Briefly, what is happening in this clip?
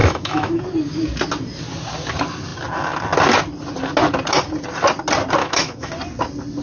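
Irregular plastic clicks, taps and knocks from an Epson L361 inkjet printer's casing and internal parts being handled and taken apart.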